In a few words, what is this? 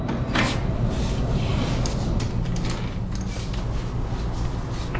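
door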